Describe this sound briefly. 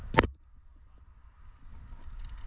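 Climbing gear clinking and jangling: metal carabiners and cams on a harness rack knock together, and carabiner gates click as gear is taken off and clipped. Scattered sharp clicks run over a steady low rumble.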